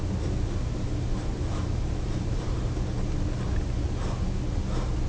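Graphite pencil sketching on sketchbook paper: faint, short scratchy strokes at an uneven pace, roughly two a second.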